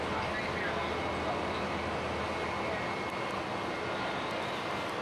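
Cabin noise inside a 2005 Gillig Phantom transit bus: its Cummins ISL diesel engine and Voith transmission run with a steady, loud rumble and rush, and a thin high whine comes in for about a second near the middle.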